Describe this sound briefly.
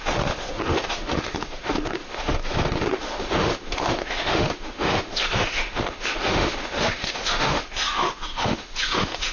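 Close-miked crunching and chewing of matcha-topped shaved ice: a dense, continuous run of crisp crackles as the ice is bitten and broken between the teeth.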